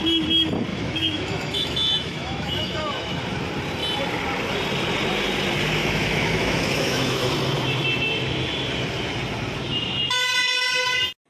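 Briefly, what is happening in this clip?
Street noise with many people talking, and vehicle horns honking several times.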